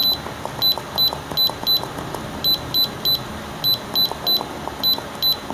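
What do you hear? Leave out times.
iCarsoft i930 handheld scan tool beeping at each button press as its menu is scrolled.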